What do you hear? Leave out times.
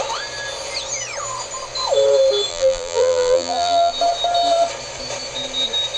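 Homebrew two-tube (1T4 detector, 3V4 audio) regenerative shortwave receiver tuned across the 40-meter band through a small amplified speaker.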